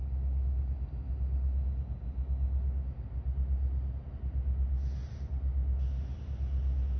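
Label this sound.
rumble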